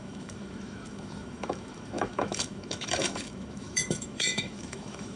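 Small fidget toys being put into a jar, clinking and knocking against it in a string of separate clicks; the loudest one and a half, about three and a half seconds in, ring briefly.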